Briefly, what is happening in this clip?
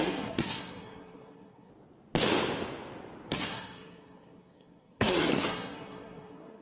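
A 16-shot 500-gram consumer fireworks cake (Heavyweight Fireworks Ariel Gold) firing shot after shot.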